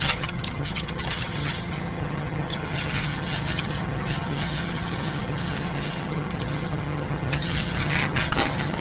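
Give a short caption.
Close-up eating sounds: chewing with small crunches and mouth clicks over a steady low hum in a car cabin.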